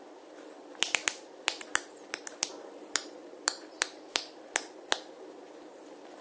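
Indian ringneck parakeet making a quick, irregular series of sharp clicks, about fifteen over four seconds, which then stop.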